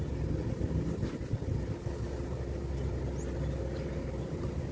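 A steady low rumble of outdoor background noise, with no distinct events standing out.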